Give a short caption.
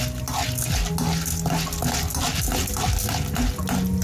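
Metal spoon stirring popcorn kernels in hot oil and butter in a nonstick frying pan: a steady run of clicks and scrapes as the kernels rattle against the pan, with the fat sizzling underneath.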